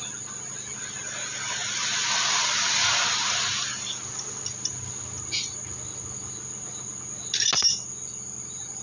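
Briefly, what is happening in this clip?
Crickets trilling steadily and high-pitched in the background.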